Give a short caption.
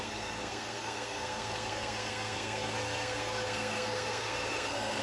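Neato D7 robot vacuum running.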